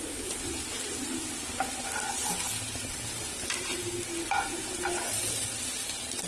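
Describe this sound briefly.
Aloo sweet corn patties sizzling as they shallow-fry in a little oil in a frying pan, the patties fully cooked. A steel spoon clicks and scrapes against the pan a few times as they are lifted out.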